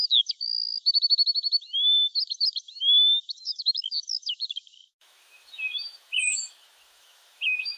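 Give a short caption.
Birds chirping and calling.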